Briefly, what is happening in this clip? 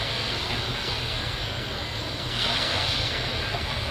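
Sludge/doom metal band's amplified, distorted guitars building a loud, swelling drone.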